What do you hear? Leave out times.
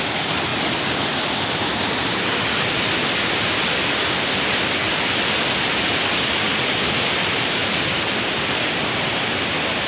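Steady rush of water pouring over rocks and a dam spillway.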